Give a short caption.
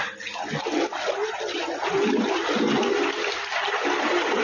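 Water splashing and sloshing as a boy swims and kicks through a concrete fish tank.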